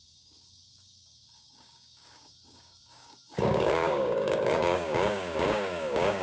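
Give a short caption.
Craftsman two-stroke chainsaw with a homemade dual-port muffler.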